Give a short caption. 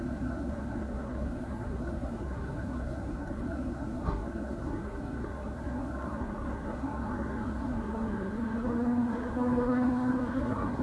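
Car engine idling steadily, heard from inside the cabin.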